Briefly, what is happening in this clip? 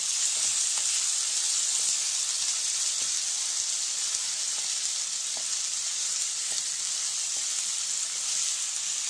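Boneless chicken pieces sizzling in hot oil in a pan, with a wooden spatula scraping as they are stirred and flipped.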